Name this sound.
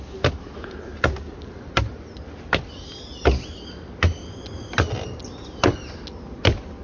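footsteps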